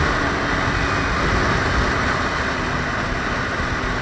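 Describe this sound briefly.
Kawasaki Ninja 300's parallel-twin engine running at road speed under heavy wind rush.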